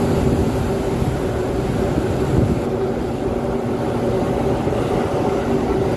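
Steady rumble of a ship's machinery heard on the open deck at sea, with a low, even hum through it and wind on the microphone.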